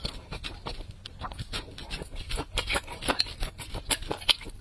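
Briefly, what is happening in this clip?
A person eating noodles in dark sauce: loud wet slurps of noodles several times, with steady chewing and mouth clicks in between.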